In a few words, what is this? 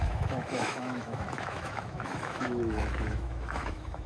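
footsteps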